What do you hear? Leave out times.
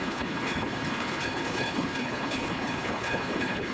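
Level crossing warning bells ringing continuously as a heritage train of wooden passenger carriages rolls across the crossing, with the rumble and clatter of its wheels on the rails.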